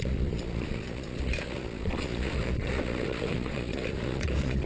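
Crampon points clicking and scraping on granite and snow, with climbing gear clinking, in short scattered clicks over a steady low rumble of wind on the microphone.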